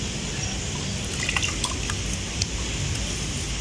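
Water trickling faintly from a garden hose into a dug earth pit, with a few small drip-like ticks in the middle.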